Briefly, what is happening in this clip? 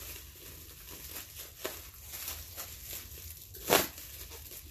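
Bubble wrap crinkling as packing tape is cut off it with a box cutter, in irregular sharp crackles and rustles.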